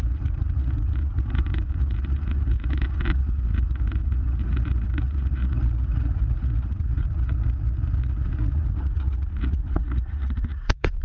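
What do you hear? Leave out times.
Utility vehicle's engine running steadily as it drives over snow, a loud low drone.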